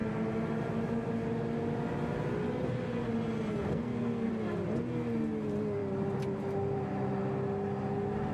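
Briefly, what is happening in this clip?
Ferrari 488 Pista's twin-turbocharged V8 driven hard on track, its pitch rising and falling again and again as the car accelerates, changes gear and brakes.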